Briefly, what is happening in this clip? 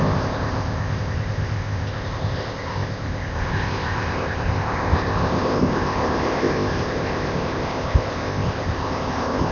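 Small waves breaking and washing up a sandy beach.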